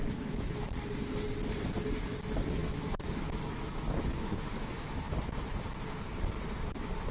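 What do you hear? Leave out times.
Passenger train running at speed, heard from an open doorway: a loud, steady rumble of the wheels on the rails mixed with wind buffeting the microphone.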